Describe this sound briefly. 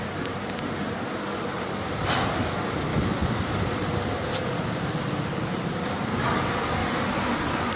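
Street traffic noise: vehicle engines running and road noise in a steady wash, with a few brief clicks.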